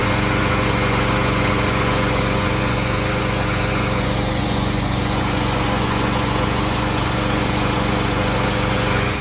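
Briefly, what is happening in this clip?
Craftsman M220 lawn mower's 150cc Briggs & Stratton engine running steadily just after being pull-started.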